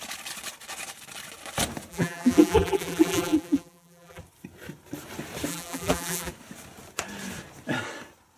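Thin nylon fabric of a pop-up play tent rustling and crinkling as cats scramble and paw inside it, with scattered light knocks and scratches. A brief pitched sound comes about two seconds in, lasting just over a second.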